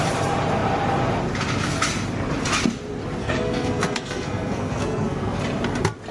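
Steady room noise of a buffet area with a few sharp clinks of metal serving dishes and utensils, about three, four and six seconds in.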